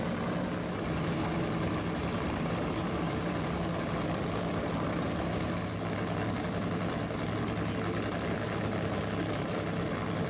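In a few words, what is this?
drag racing car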